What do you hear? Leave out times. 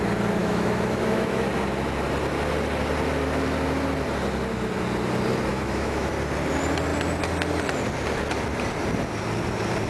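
Old Ford garbage truck with a Loadmaster rear-loader body, its engine running steadily as it drives and manoeuvres.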